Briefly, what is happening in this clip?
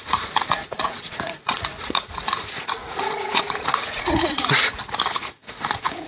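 Horse walking on asphalt, its hooves clopping in an even walking rhythm.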